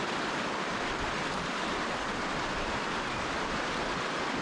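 Steady rush of a rocky stream flowing beside the campsite, with a single sharp click near the end.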